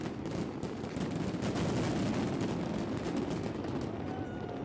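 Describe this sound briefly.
Fireworks display going off in a dense, continuous barrage of bangs and crackling.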